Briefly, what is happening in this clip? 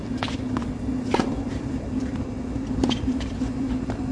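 Sharp knocks of a tennis ball bouncing on the hard court and tapped with a racket, about half a dozen.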